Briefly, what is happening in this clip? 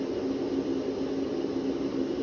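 Electric vacuum cleaner running steadily: an even, unchanging drone with a low hum in it.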